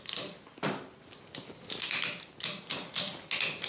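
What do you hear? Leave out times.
Ratchet strap being cranked to hoist the front of a motorcycle by its handlebar: the ratchet clicks in quick runs, one run per stroke of the handle, with short pauses between.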